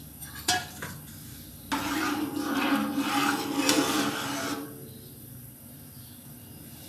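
Utensil clinking twice against a saucepan, then stirring rice through boiling water for about three seconds, scraping around the pan, over the low steady bubbling of the pot.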